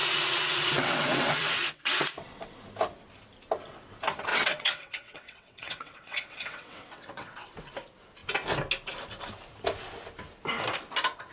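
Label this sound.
drill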